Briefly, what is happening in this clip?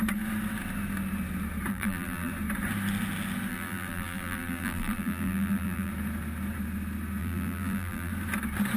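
2002 BMW K1200RS inline-four engine running through its modified stock muffler, with the packing removed, heard from the rider's seat at a steady cruise.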